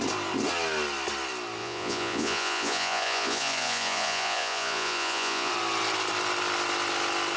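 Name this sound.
motorcycle engine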